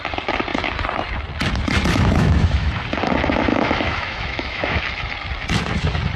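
Aerial fireworks shells bursting with sharp bangs and crackling, a dense run of bangs about one and a half seconds in and another sharp bang near the end.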